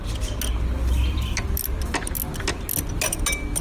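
Hand ratchet clicking in short irregular runs, with metal tool clinks, as an alternator mounting bolt is loosened.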